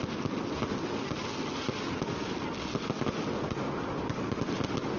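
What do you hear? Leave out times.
Fireworks going off close overhead in a dense, continuous crackle of many rapid pops.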